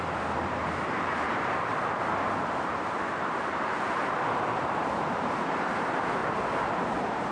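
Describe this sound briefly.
A passing vehicle.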